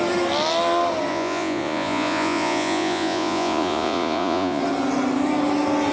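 A pack of dwarf race cars' motorcycle engines running hard together at racing speed. One car passes close about half a second in, its pitch rising and then falling.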